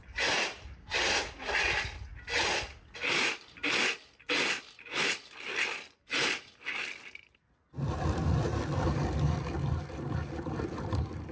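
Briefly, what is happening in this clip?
Whole hazelnuts rattling in and spilling from a plastic bowl in about a dozen short bursts.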